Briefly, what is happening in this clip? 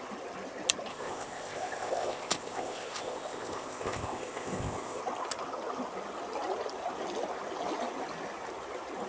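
Swift, muddy river current running steadily over and around snags, a faint rushing and gurgling of water.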